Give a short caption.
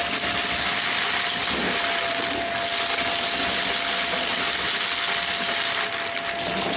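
Shark vacuum cleaner running over carpet: a steady motor whine under dense hiss, with constant crackling and rattling as crunchy debris is sucked up.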